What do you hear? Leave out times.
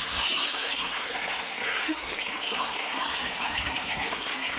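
Water running from a row of cow-head spouts into a shallow stone channel: a steady trickling and splashing.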